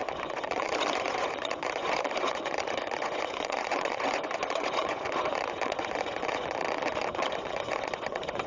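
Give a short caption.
Wind rushing over a handlebar-mounted camera's microphone, mixed with the steady rattle and clatter of a mountain bike's frame, suspension fork and tyres bouncing over a dirt trail at speed.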